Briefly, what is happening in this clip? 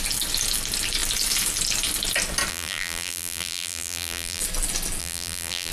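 Gram-flour-battered potato slices (alooni) deep-frying in hot oil, a dense crackling sizzle as the batter puffs up and browns.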